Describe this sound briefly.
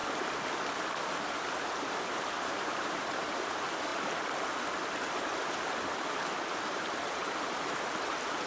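Gentle stream of water flowing steadily: an even, unbroken rushing and babbling.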